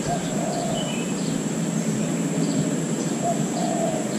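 Outdoor riverside ambience: an even hiss of background noise under a steady high-pitched whine, with a bird calling faintly twice, once early and once near the end.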